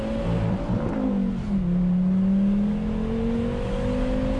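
Turbocharged Volvo inline-five with a straight-piped exhaust (catalytic converters kept, no muffler or resonator), heard from inside the cabin while accelerating. The engine note rises, drops at a gear change about a second in, then climbs steadily again.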